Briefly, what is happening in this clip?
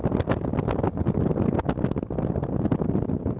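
Wind buffeting the microphone in flight.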